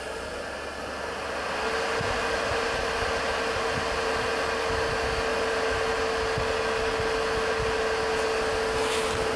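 Dyson AM01 and AM06 bladeless fans running at low airflow (setting 04): a steady rush of air with a constant motor whine, building up over the first couple of seconds as they spin up. Near the end there are a few low knocks as hands handle the fans, and the whine cuts off as they are switched off.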